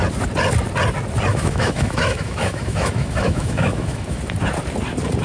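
A pit bull–type dog panting hard in quick, rhythmic breaths while running with a ball in its mouth; the breaths grow weaker in the last couple of seconds.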